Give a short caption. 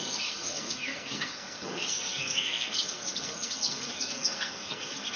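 Many birds calling together, mostly quick, high, down-slurred notes in a busy overlapping chorus, over a steady insect hum.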